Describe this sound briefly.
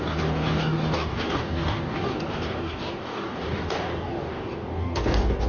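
Boston Dynamics Spot robot dogs walking.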